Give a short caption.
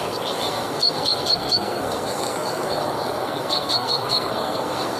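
A small bird calling.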